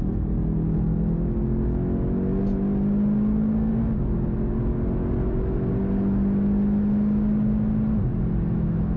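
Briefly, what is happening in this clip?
VW Golf GTI TCR's turbocharged four-cylinder engine pulling hard under full acceleration, heard from inside the cabin.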